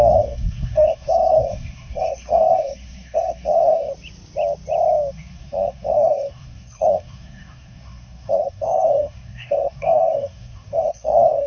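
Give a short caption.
Spotted doves cooing: low, repeated coo notes in bouts of three to a dozen or so.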